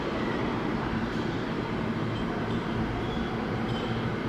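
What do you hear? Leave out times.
R160B New York subway train pulling out and running off down the tunnel: a steady rumble and hum.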